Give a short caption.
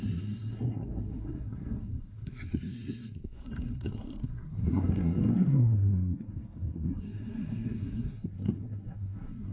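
Scuba diver breathing through an Apeks regulator, heard underwater.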